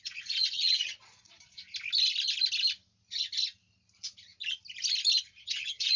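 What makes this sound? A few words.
budgerigar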